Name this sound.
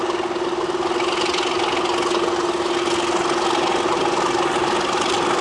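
diesel locomotive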